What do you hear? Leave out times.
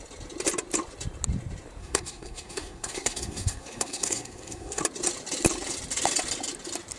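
Wind buffeting the microphone in gusts while a bicycle is ridden along a rough dirt track, with irregular clicks and rattles from the bike throughout.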